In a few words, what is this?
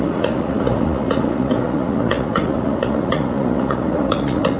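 stylus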